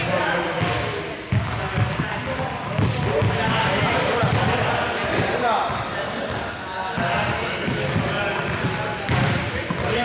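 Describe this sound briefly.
Several young people talking and calling out in a large echoing sports hall, with balls bouncing on the hard court floor.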